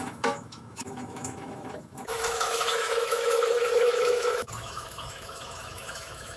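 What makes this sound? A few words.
faucet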